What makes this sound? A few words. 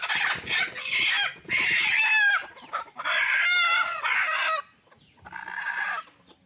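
chicken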